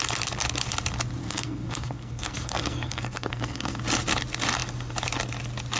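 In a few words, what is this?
plastic bag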